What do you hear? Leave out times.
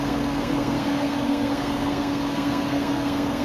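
Steady background hum and hiss: one constant low hum under an even hiss, unchanging throughout, with no clicks or other events.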